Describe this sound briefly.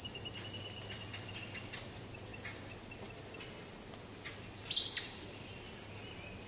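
A steady, high-pitched insect chorus buzzing without pause, with a few faint bird chirps over it.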